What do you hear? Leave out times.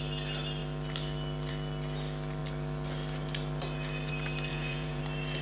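A steady low electrical hum runs throughout. Over it are scattered small clicks and smacks of chicken being eaten by hand and chewed.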